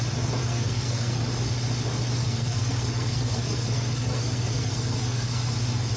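A steady low background hum with a faint even hiss, unchanging throughout.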